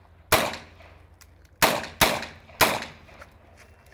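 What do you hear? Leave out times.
Pistol shots in two quick strings.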